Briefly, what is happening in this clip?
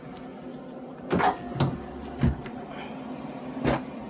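Gerber Edge thermal-transfer vinyl printer working: a steady low hum broken by a few sharp mechanical clunks and clicks.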